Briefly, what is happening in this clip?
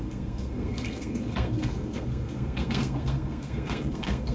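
Grey squirrel gnawing a hazelnut shell.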